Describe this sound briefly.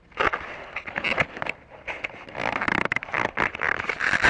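Handling noise on the onboard camera's microphone as the nose-dived Bixler foam plane is picked up out of long grass.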